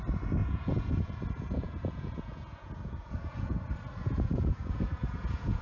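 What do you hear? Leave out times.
Bell 206 JetRanger helicopter flying past, its turbine and two-blade rotor making a continuous rumble that surges unevenly and takes on a slowly sweeping, phasing tone as it comes closer.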